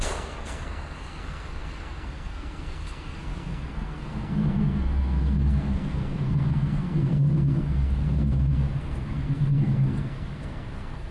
Passage von Altstadt zu Tonhalle und Hofgarten unter Aufffahrt zur Oberkasseler Brücke, nachmittags - Schritte, Aufzugsgeräusche, Strassenbahnüberfahrt, Verkehr
soundmap nrw: social ambiences/ listen to the people - in & outdoor nearfield recordings